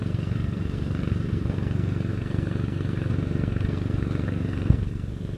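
A vehicle engine idling steadily, with a single sharp click near the end, after which the hum drops a little.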